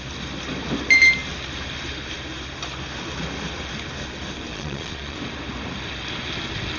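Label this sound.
wind and surf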